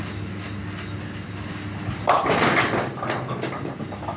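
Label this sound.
bowling pins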